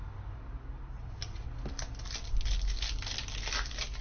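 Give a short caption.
The wrapper of a Panini Fortnite Series 2 trading card pack being crinkled and torn open by hand.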